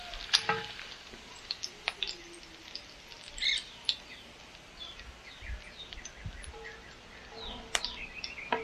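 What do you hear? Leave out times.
Bacon frying in a cast iron skillet with a steady sizzle, while metal tongs clink and scrape against the pan; the first few clinks ring briefly.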